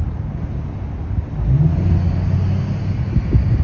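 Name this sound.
vehicle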